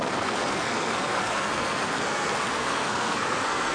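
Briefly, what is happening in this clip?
Freefall wind rushing over the camera microphone.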